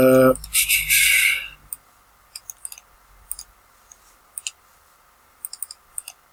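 A short hummed voice sound and a breath right at the start, then a few scattered, faint clicks of a computer mouse and keyboard.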